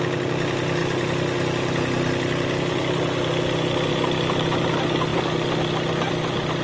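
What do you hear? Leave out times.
Yuchai YC15-7 mini excavator's diesel engine running at a steady speed while the boom and bucket dig and lift from a dirt pile.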